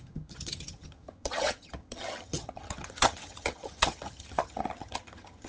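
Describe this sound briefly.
Plastic wrapping being torn and crinkled by hand as a sealed box of trading cards and its card packs are opened, in irregular crackling bursts.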